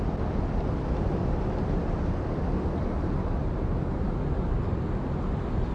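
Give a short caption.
Steady rushing of water pouring through a dam spillway, an even, unbroken noise.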